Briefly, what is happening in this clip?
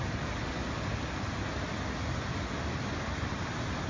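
Rushing water of a small forest river pouring through a log jam and over shallow riffles, a steady hiss.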